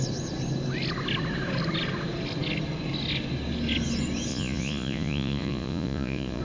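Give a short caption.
Forest ambience of several birds singing and chirping.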